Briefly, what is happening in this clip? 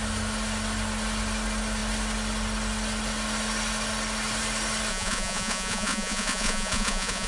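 Steady hum and hiss of a running LED-repair heating machine.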